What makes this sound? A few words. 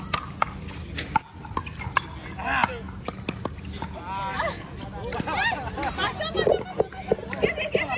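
pickleball paddle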